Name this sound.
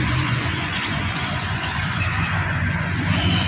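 insects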